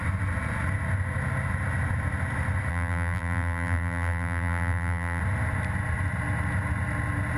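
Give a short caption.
Honda Gold Wing GL1800's flat-six engine running steadily at cruising speed, mixed with a constant hiss from the tyres on the wet pavement. A faint whine drifts slowly up and down in pitch as the speed changes.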